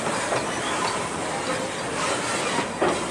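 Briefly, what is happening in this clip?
Narrow-gauge wooden passenger carriages rolling past on a curve: a steady rumble of wheels with clicks over the rail joints, and several brief high squeals from the wheel flanges.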